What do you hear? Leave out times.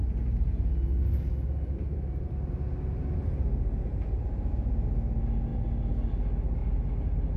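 Bus engine and road noise heard from inside the moving bus: a steady low rumble with engine tones that come and go.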